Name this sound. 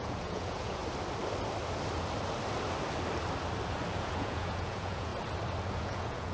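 sea waves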